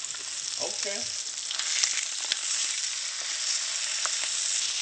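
Mutton snapper fillet sizzling in melted butter in a nonstick frying pan. The sizzle grows louder about one and a half seconds in, and a few light clicks come as the fillet is turned with a fork.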